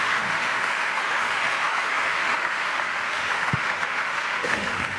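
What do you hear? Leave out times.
Audience applauding steadily in a large hall, dense continuous clapping from many hands.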